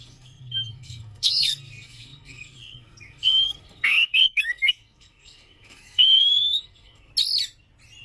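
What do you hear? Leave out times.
Oriental magpie-robin singing.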